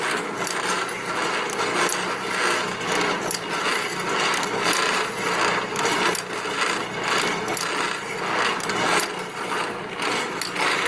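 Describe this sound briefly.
Foley Belsaw SF1000 automatic saw sharpener running, its feed pawl indexing a circular saw blade tooth by tooth with a steady, rhythmic mechanical clatter.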